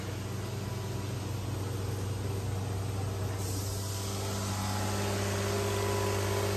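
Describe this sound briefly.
A 2007 Nissan Altima's 3.5-litre V6 idling steadily at an even pitch.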